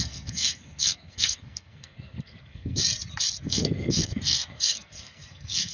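A hand tool scraping in short, uneven strokes among the engine parts of a mobile crane under top overhaul, about two to three strokes a second. The strokes pause for a second or so partway through, then pick up again.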